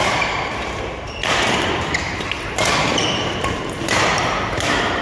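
Badminton rackets striking a shuttlecock in a doubles rally: five sharp hits about a second and a half apart, each trailing off in the hall's echo, with short squeaks of court shoes between them.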